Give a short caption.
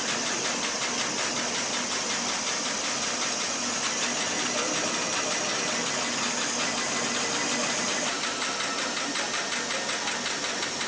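Photo-lab processing machinery running: a steady, fast mechanical clatter over a constant hum.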